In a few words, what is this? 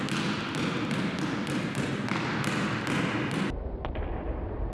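basketball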